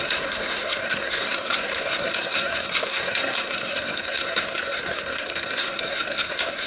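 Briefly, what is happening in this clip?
Old ceiling fan running with a fast, steady rattling clatter, the noisy fan that has been left without oil.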